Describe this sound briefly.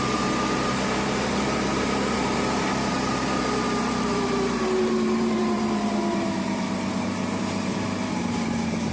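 Forklift engine running as the forklift is driven.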